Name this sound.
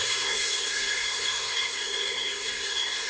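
RC helicopter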